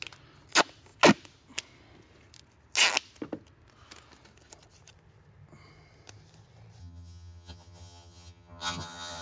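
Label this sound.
drill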